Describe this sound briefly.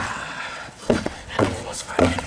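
Young Perro de Presa Canario (Dogo Canario) barking in a few short, sharp barks while lunging on its leash in protection training.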